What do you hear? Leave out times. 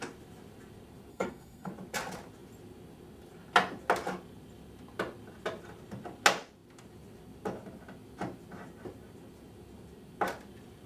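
Scattered knocks and clicks, about a dozen, from hand work with a small tool on a wooden window frame.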